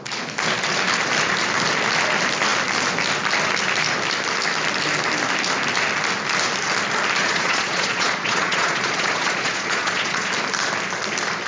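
Outdoor audience applauding: dense, steady clapping that dies away near the end.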